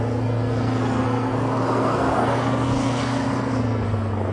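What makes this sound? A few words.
fire truck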